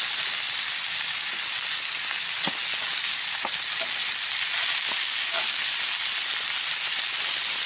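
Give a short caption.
Italian sausages, green peppers and onions frying in oil in a cast iron skillet over a wood fire: steady sizzling with scattered pops.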